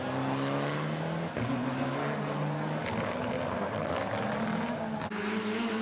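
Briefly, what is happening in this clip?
Rally cars running hard on tarmac, one after another. Their engine notes repeatedly climb under acceleration and drop at each gear change and braking point, with tyres squealing.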